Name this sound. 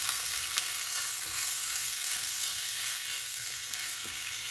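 frying meat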